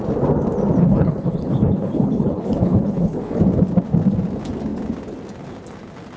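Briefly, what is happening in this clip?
Thunder rumbling over steady rain.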